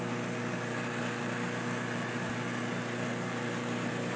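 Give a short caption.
Self-serve convenience-store coffee machine making a cup of fresh-ground coffee.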